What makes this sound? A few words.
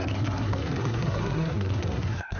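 motorcycle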